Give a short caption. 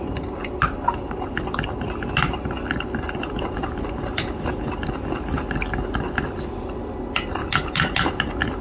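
A metal teaspoon stirring a thick paste in a glass cup, scraping and clinking irregularly against the glass, with a few louder clinks.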